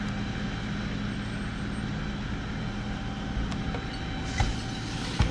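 Steady drone of a vehicle engine running, a constant hum under a wash of noise, with two brief knocks near the end.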